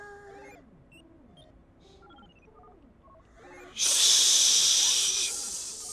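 Voices shushing together, one long loud 'shhh' hiss that starts about four seconds in and lasts about two seconds.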